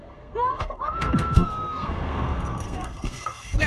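A slingshot ride launching: wind rushing over the ride's onboard camera microphone, with a rider crying out on one held high note for about a second.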